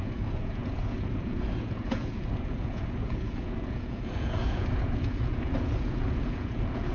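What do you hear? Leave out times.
Steady low rumble of wind buffeting a bicycle rider's camera microphone while riding along a road, with tyre and road noise underneath.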